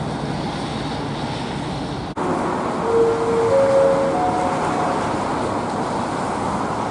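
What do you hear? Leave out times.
Town street sound with road traffic passing on wet roads, in several short stretches that change abruptly.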